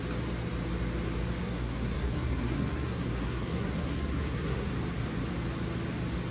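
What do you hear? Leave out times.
A steady hiss with a low, even hum under it, unchanging and with no distinct clicks or knocks, like a fan or air conditioner running in the room.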